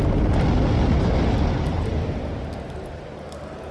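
A deep rumbling noise, loud for about two seconds and then fading away.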